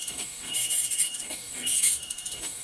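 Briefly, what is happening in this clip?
Compuprint 3056 dot matrix printer printing its settings page.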